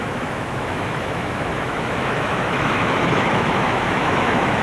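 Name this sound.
noise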